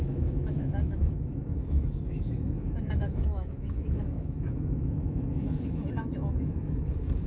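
Steady low rumble of a moving car's engine and tyres on the road, heard from inside the cabin, with faint voices now and then.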